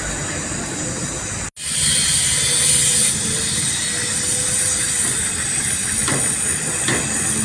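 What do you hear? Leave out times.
Gas-welding torch flame hissing steadily as a patch is welded onto a steel diesel tank.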